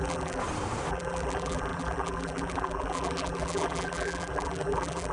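Steam traction engines driving past, a steady mechanical rumble from their engines and running gear.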